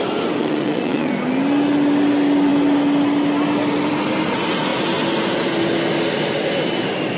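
A loud, steady mechanical drone with a held hum that dips and recovers about a second in.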